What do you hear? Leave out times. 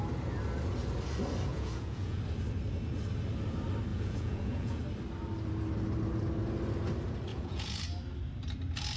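Steady low rumble of engines running.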